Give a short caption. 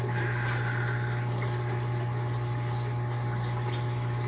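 Reef aquarium equipment running: a steady low pump hum with a wash of circulating water.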